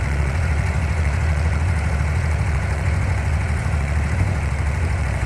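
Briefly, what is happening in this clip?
Wooden abra's diesel engine running steadily, a constant low drone heard from on board.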